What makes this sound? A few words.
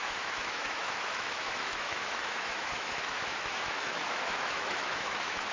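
applause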